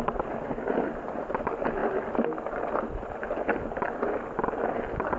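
Mountain bike rolling along a dirt singletrack: steady tyre noise with irregular sharp clicks and knocks as the bike rattles over bumps.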